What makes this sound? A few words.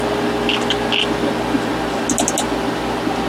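computer mouse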